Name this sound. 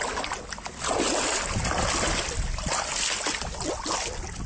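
water splashing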